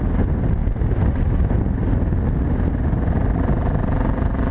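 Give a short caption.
BMW F650GS single-cylinder engine running at a steady cruising pace while the motorcycle rides along, with wind buffeting the microphone.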